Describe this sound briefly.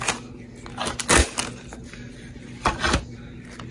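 Clear tape being pressed onto a scratched CD and ripped off again and again, peeling away the disc's foil layer: short irregular ripping and crinkling sounds with a few sharp clicks.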